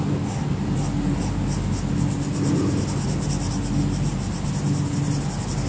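Colored pencil shading on coloring-book paper: faint, quick back-and-forth scratching strokes, a few a second.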